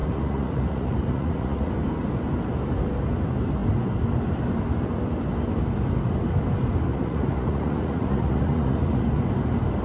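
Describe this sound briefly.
Subway train running, heard from inside the car: a steady rumble of wheels on the track with a low electric hum.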